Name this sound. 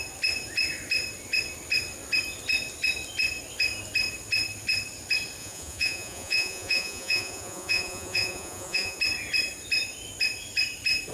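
animal call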